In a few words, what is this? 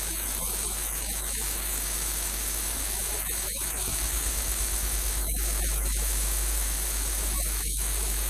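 mains hum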